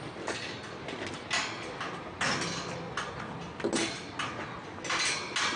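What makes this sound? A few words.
metal clanking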